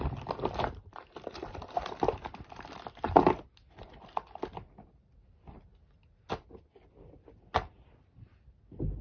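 Candy packaging crinkling and rustling as it is rummaged through, dense for the first few seconds, then two sharp clicks and a soft thump near the end.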